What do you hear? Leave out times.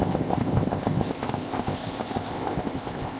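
Wind buffeting the microphone, steady and gusty, over the wash of sea surf breaking on a rocky shoreline.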